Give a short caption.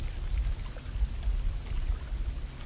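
Ambience on the deck of a boat at rest on calm water: a low, uneven rumble with faint, scattered ticks.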